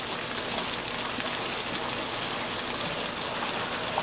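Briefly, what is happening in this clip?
Splash-pad water jets spraying steadily onto a shallow pool, with dogs wading and splashing through the water: an even rushing hiss.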